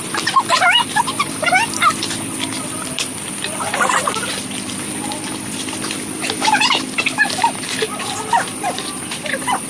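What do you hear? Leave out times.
Forest ambience: a steady high-pitched insect drone with scattered short chirps and clicks, and footsteps in wet mud.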